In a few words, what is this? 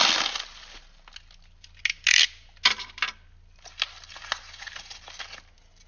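packaging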